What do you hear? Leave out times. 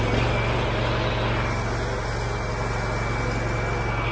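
Honda engine of a trailer-mounted pressure washer running steadily while it warms up just after starting. A faint thin whine sits over the engine for most of the time.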